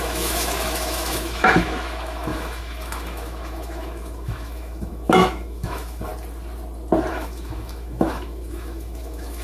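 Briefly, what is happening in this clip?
Tomato sauce simmering in a frying pan, with a wooden spatula stirring and knocking against the pan now and then.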